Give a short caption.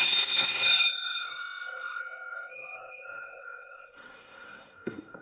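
Large red electric alarm bell: a click from the wireless push button.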